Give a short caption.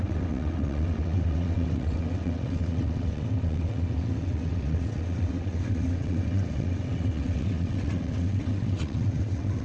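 A departing international passenger train's coaches rolling past behind a class 350 electric locomotive: a steady rumble of wheels on rail, with a few faint clicks.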